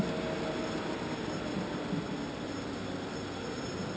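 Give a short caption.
Edelmann Star-Print 760 web-offset printing press running: a steady, loud mechanical hum and rumble.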